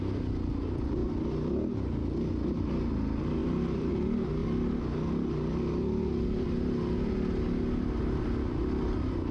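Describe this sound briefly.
Honda Transalp XL750's parallel-twin engine running through a Mivv Dakar exhaust with an Arrow decat pipe, revving up and down as the bike is ridden offroad. Its pitch keeps rising and falling with the throttle.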